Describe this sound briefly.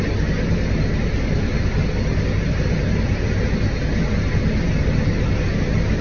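A steady low motor hum.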